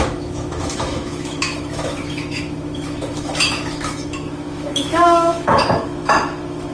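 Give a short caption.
A whisk clinking and scraping against a stainless steel saucepan as a thickening caramel and cornstarch mixture is stirred, to lift cornstarch settled on the bottom of the pan.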